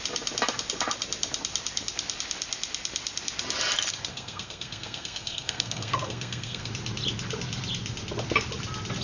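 Insects chirping in a fast, even pulse, about seven beats a second, with a short scraping clatter about four seconds in. Later, short bird chirps come over a low hum.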